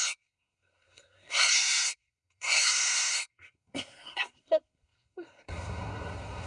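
Baby goat bleating loudly three times, each bleat a strained, pitched call about half a second long, followed by a few short, softer sounds. About five and a half seconds in it gives way abruptly to a steady outdoor hiss.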